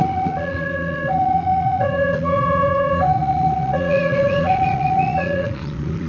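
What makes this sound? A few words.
level crossing alarm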